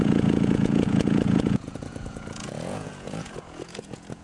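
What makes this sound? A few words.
motorcycle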